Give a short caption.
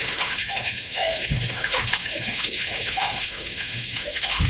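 Hot oil sizzling with a steady fine crackle in a non-stick frying pan as halved boiled eggs are laid into it.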